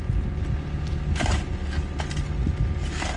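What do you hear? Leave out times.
A shovel blade chopping and scraping into stony soil, about five sharp strikes. Under them runs the steady low idle of an excavator's diesel engine.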